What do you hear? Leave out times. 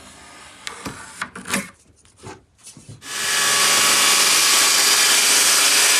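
A steel scraper scraping old paint and shellac off wood: runs of sharp scrapes and clicks with short pauses between them.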